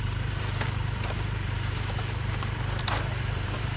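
Vehicle engine idling with a steady low hum. Over it come a few sharp knocks and clicks from an ATV being strapped down, the loudest near the end.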